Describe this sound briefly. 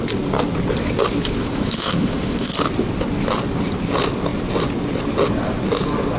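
Close-up crunching and chewing of Thai green papaya salad: a run of crisp bites.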